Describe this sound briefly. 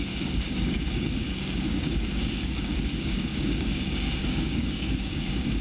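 Mercruiser 496 HO big-block V8 of a Warlock 25 SXT catamaran powerboat running steadily at speed, a constant engine drone mixed with the rush of wind and water.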